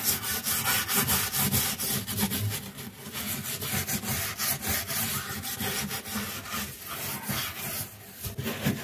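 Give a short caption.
Metal scouring pad scrubbing a wet, soapy stovetop in rapid back-and-forth strokes, a continuous scratchy rasping.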